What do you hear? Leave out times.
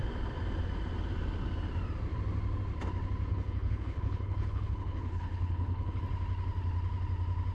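Motorcycle engine running steadily under way, heard from the rider's seat with a steady rush of wind noise.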